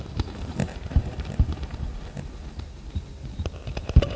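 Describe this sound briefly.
Sparse, irregular low thumps and soft clicks.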